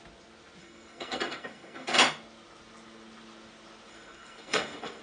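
Kitchen dishes and utensils clattering as they are handled: a few short knocks and rattles about one, two and four and a half seconds in, the middle one loudest, over a faint steady hum.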